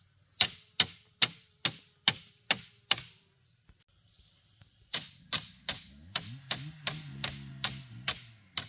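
Machete blade chopping down on split bamboo strips in quick sharp strokes: seven strokes, a short pause, then about eleven more, a little faster. Insects shrill steadily in the background.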